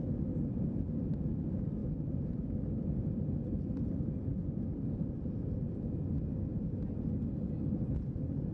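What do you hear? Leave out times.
An Airbus A320-214's CFM56-5B turbofans at takeoff thrust during the takeoff roll, heard in the cabin over the wing: a steady heavy rumble of engines and runway.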